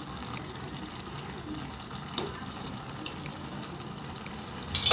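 Taro leaves simmering in a wok and being stirred with a spatula: a steady wet bubbling hiss, with a faint knock about two and a half seconds in and a short, loud clatter near the end.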